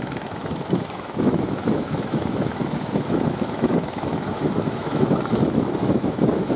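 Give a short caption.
Strong wind buffeting the microphone in irregular gusts, a dense, continuous rushing rumble.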